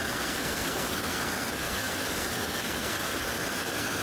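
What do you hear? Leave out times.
Heavy rain from a hurricane's outer band pouring steadily onto grass and trees, an even, unbroken hiss.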